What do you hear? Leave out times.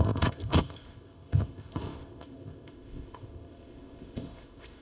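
Coleman Lantern 17B camper entry door being unlatched and swung open.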